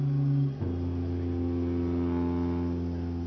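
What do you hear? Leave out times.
Tubas holding long, low drone notes together, their pitches beating against each other in a steady wobble.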